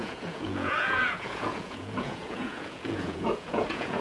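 A piglet squeals while being weighed in a feed sack, loudest about a second in, with further pig noises after it.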